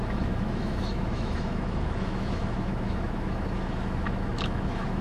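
Steady low hum of a car with its engine idling, heard from inside the cabin, with a couple of faint clicks near the end.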